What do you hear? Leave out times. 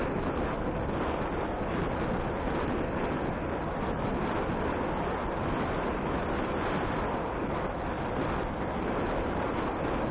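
Steady, loud rushing and rumbling noise of wind and road on an action camera's microphone while riding a bicycle along a road.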